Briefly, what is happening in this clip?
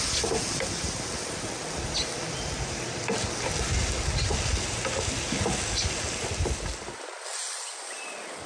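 Beef and pepper strips sizzling in an earthenware cazuela with a little added water, while a wooden spoon stirs and scrapes against the clay with scattered light clicks.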